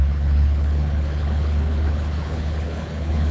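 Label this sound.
diesel railcar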